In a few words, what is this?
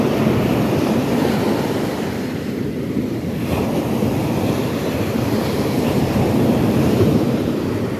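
ocean waves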